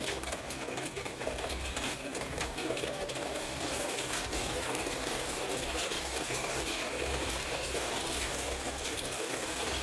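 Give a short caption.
Hail pelting a corrugated roof.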